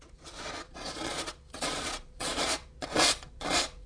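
Hand sanding of a thin wooden soundboard: a small piece of sandpaper rubbed back and forth around the edge of the round sound hole, in irregular strokes about two a second.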